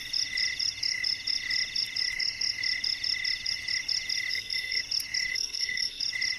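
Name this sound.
crickets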